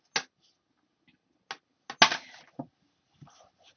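A few sharp knocks and clicks of things being handled and set down, about five in all, the loudest a little past the middle with a short ring after it.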